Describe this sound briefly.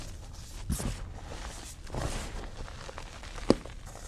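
Bare feet crushing and grinding gym chalk thins into chalk powder: irregular dry crunches and crumbling.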